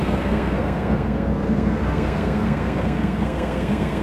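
Ship's engine running with a steady low hum, under wind noise on the microphone and the wash of the sea.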